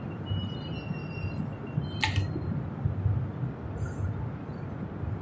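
A single light metallic click from a T-handle hex key about two seconds in, over the steady low hum of a large room.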